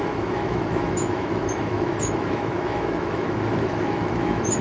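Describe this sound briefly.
A steady low noise throughout.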